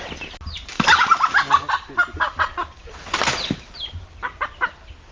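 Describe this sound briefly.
Desi rooster squawking in alarm in two long runs of rapid, harsh cries, with wings flapping, as it is chased.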